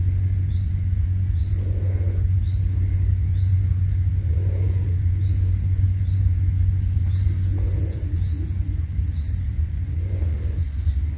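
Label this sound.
bird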